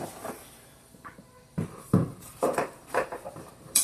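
Infant car seat parts being handled: a handful of short light clicks and knocks at irregular spacing.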